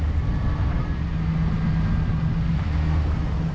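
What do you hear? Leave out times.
Car engine and road noise heard from inside the cabin while driving.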